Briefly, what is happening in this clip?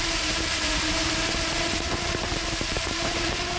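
Multirotor drone's motors and propellers running steadily, a high buzzing hum whose pitch wavers slightly as it holds position.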